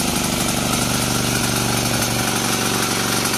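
Single-cylinder diesel engine of a VIS 95D power weeder running steadily just after being recoil-started, with the decompression lever down and the accelerator lever pulled full on.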